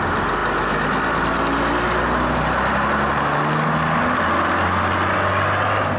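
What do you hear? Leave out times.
Vintage bus engines running as buses pull away, the engine note climbing in steps as one gathers speed.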